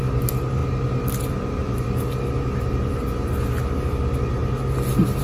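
Steady low machine hum, unchanging, with a few faint small clicks.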